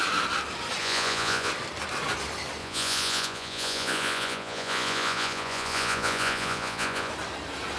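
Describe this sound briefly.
Freight train tank cars rolling past: a steady clatter of steel wheels on the rails, broken by irregular clicks as the wheels cross rail joints.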